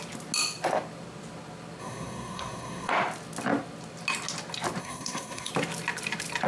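A metal spoon stirring thick flour batter in a glass bowl: irregular wet scraping, with the spoon clicking against the glass, one sharp click a little under three seconds in.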